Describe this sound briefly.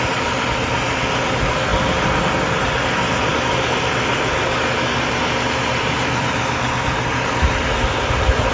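Electric rug-scrubbing machine running steadily as it is pushed over a wet, shampoo-foamed rug.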